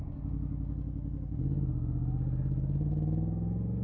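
Motorcycle engine idling steadily, its pitch and level stepping up slightly about one and a half seconds in.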